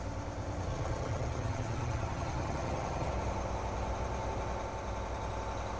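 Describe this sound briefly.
Volvo VNL780 semi truck's diesel engine heard from inside the cab, running steadily with its pitch shifting a few times as the truck is driven slowly.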